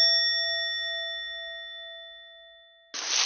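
A single bell-like chime, a ding, is struck once and rings out, fading away over about three seconds. Near the end a rustling, crackling noise starts.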